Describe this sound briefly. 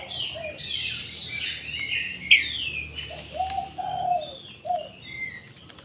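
A chorus of caged songbirds chirping and singing over one another.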